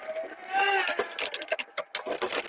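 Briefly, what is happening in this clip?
Many sharp clicks and knocks from handling the plastic and metal parts of a computer motherboard.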